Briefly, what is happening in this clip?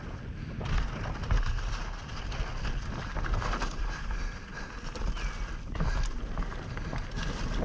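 Wind buffeting the microphone of a camera on an electric mountain bike riding fast down a dirt trail, a continuous deep rumble over the rattle and crunch of knobby tyres on loose dirt and leaf litter.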